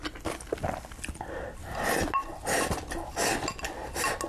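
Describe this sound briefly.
Close-miked eating: chewing and mouth sounds, with chopsticks clicking repeatedly against a ceramic rice bowl.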